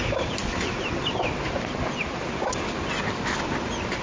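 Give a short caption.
Silkie chickens clucking faintly.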